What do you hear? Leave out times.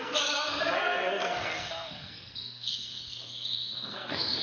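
A basketball bouncing on a hardwood gym floor, with players' shouts and chatter during play in a large gym hall.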